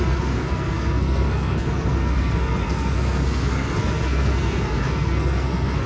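Steady engine and tyre noise of a convoy of camouflaged military vehicles driving past on a city street, a continuous low rumble with no sudden events.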